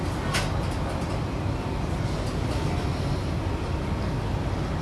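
Hiroden 5100-series (Green Mover Max) low-floor tram running, heard from inside the car: a steady low rumble of wheels and traction equipment with a faint whine, shortly after pulling away from a stop. A single sharp click comes about half a second in.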